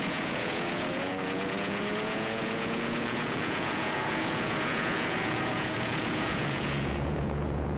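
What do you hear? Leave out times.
Propeller aircraft engines droning on an old wartime film soundtrack, their pitch sliding down and back up several times as planes pass.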